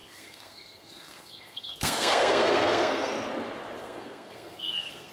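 A single shot from a 6.5 Creedmoor Tikka T3 Lite rifle fitted with a T2 Terminator muzzle brake bored out to a 10.3 mm through hole, about one and a half seconds in. The report echoes away over the next two seconds.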